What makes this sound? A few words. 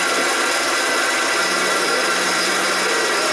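band saw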